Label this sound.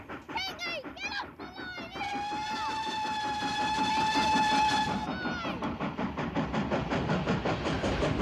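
steam train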